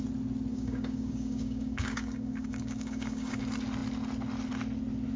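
Soft crackling and rustling of potting mix being handled and pressed into a plastic cup, with a sharp click about one and a half seconds in, over a steady low hum.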